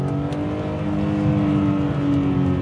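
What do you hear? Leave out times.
Car engine heard from inside the cabin while lapping a wet track.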